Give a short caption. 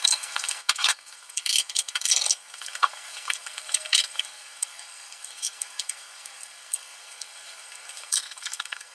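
Hand tools and metal axle parts clinking, clicking and rattling as they are handled.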